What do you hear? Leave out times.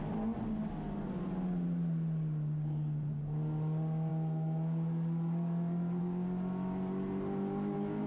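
A Touring 4 class race car's engine running hard on a road-course lap.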